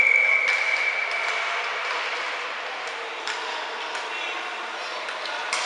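Referee's whistle blown once at an ice hockey game, one steady shrill blast that fades over about two seconds. It is followed by a few sharp knocks.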